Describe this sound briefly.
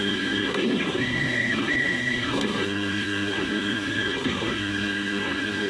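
FDM 3D printer at work.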